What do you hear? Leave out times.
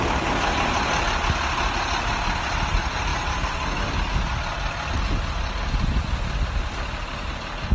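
Diesel engine of a 2003 International 7400 truck idling steadily.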